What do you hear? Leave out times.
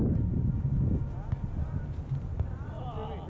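Wind on the microphone, a steady low rumble throughout.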